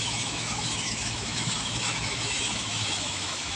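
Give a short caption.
A vehicle wading through floodwater: water rushing and splashing along its side over the steady hum of its engine.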